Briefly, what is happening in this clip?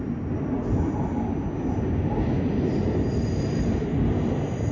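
Pullman Standard R46 subway car heard from inside as it pulls out of a station.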